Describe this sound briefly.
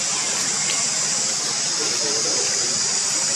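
A steady, high-pitched drone of an outdoor insect chorus.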